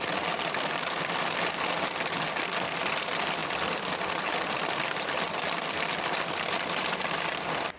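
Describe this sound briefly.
Steady rain falling, heard from under a canvas tent roof.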